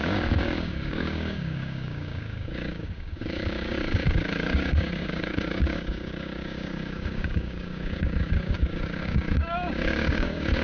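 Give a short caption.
Kawasaki KX450F's four-stroke single-cylinder dirt-bike engine running on a rough climb, its pitch rising and falling as the throttle is worked, with frequent knocks and clatter from stones and the bike's chassis over the rocks.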